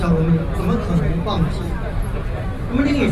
National Chiang Kai-shek Memorial Hall, Taipei - Speech
Wang Dan, a leader of the Chinese democracy movement, was one of the most visible of the student leaders in the Tiananmen Square protests of 1989., Sony PCM D50 + Soundman OKM II
中正區 (Zhongzheng), 台北市 (Taipei City), 中華民國